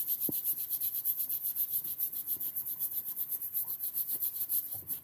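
A stiff brush scrubbing a wet black shoe in a sink, in fast back-and-forth strokes at about seven a second.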